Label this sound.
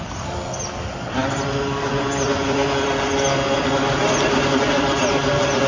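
RC boat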